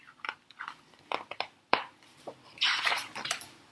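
A hardback picture book being handled and its page turned: scattered small clicks and taps, then a short papery rustle about three seconds in.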